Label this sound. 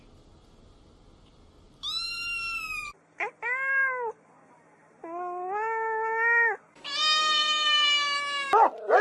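cat and dog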